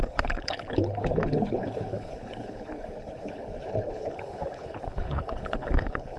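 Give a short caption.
Sea water sloshing and gurgling around a camera as it goes under.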